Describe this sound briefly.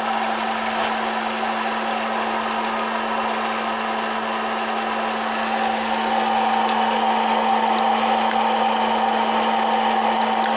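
Hot-air popcorn popper running steadily as a coffee roaster: its fan whirs and blows the beans around the chamber, over a steady low motor hum. The beans are at the light-brown stage of the roast.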